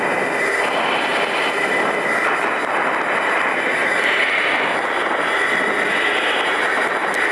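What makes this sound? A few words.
jet aircraft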